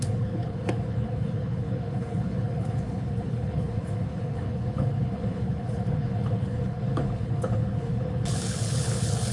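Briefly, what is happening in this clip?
Sliced pork frying in a non-stick pan, sizzling in two long spells while it is stirred with chopsticks, over a steady low hum.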